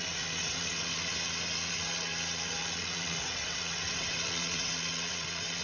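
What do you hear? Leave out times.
Two tractor diesel engines, a John Deere 5050 D and a New Holland 3630, running hard and steady under full load, locked in a tug-of-war pull.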